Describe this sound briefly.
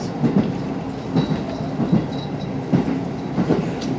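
A KiHa 54 diesel railcar running at speed, heard from inside the car: a steady low drone of engine and running gear, with scattered clicks of the wheels over the rails.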